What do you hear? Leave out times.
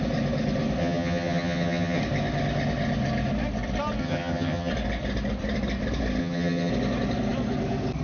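Classic cars driving slowly past one after another, their engines running at low speed.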